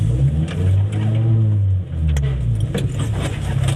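Single-seater race car engine running at idle, with one rev blip that rises and falls about a second in. Several sharp metallic clicks and rattles come in the second half.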